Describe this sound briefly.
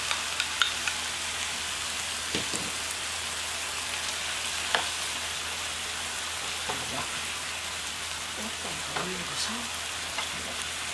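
Tofu cubes and enoki mushrooms sizzling in a soy-chili sauce in a pan, a steady sizzle with scattered pops and clicks as a wooden spatula stirs them. The sauce is bubbling down over medium heat.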